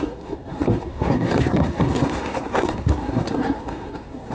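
Cardboard box being opened by hand and its brown paper packing rustled and crinkled, in an irregular series of short crackles and scrapes.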